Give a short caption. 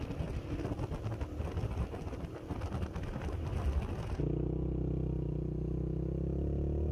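Motorcycle engine running while riding, with wind rushing over the microphone.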